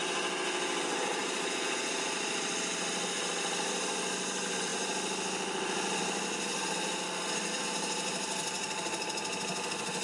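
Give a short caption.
Bowl gouge cutting the inside of a dry, hard ash blank spinning on a Record Power Coronet Herald wood lathe at 800 rpm: a steady scraping hiss of the cut over the running lathe.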